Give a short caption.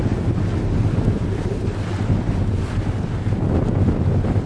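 Steady wind buffeting the microphone aboard a Catalina 320 sailboat under sail, with choppy water rushing and slapping along the hull.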